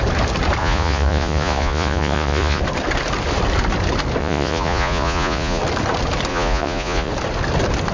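A pile of freshly netted fish flapping in the bottom of a wooden boat: a dense, steady patter of wet slaps, with water splashing.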